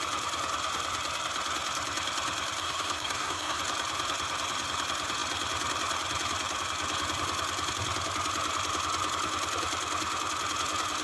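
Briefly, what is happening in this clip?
Sterno-fired toy vertical oscillating steam engine running steadily with a fast, even ticking.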